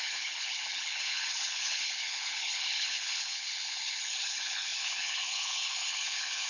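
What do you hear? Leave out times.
Gas torch flame hissing steadily as it heats a leaf spring eye to soften the seized rubber bushing inside.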